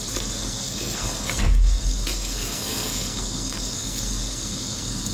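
Hand-stitching of a leather keychain: faint handling and thread-pulling sounds at the bench, with one dull thump about one and a half seconds in, over a steady high-pitched hiss.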